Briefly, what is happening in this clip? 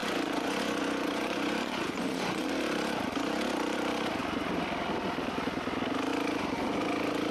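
Dirt bike engine being ridden along a trail, its pitch rising and falling as the throttle opens and closes.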